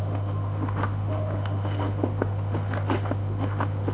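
Soft, close-miked chewing of a mouthful of boiled egg and rice, with small scattered wet mouth clicks. A steady low hum runs underneath.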